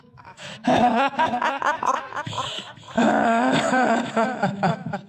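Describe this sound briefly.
A ghostly female cackle, the 'hihihi' laugh of a kuntilanak, coming in repeated bouts of rapid pulses.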